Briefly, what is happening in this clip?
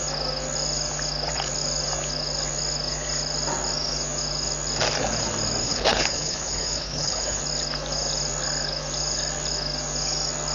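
Crickets chirping in a steady, evenly pulsed high trill, over a low steady hum.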